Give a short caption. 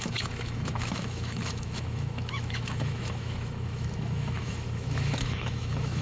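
Boat outboard motor idling with a steady low hum.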